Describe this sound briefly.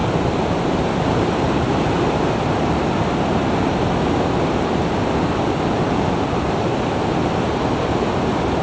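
Steady rush of wind on an action camera's microphone from a motorcycle riding at about 55 mph, with the road noise blended into it.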